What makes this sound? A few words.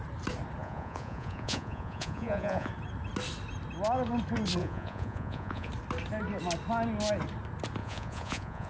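tennis racket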